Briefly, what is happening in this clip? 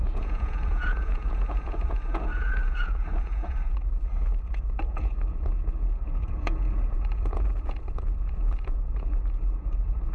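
Wind buffeting the microphone of a camera on a mountain bike riding a gravel trail, over the rumble of tyres rolling on loose stones, with sharp clicks and knocks as the bike rattles over rocks.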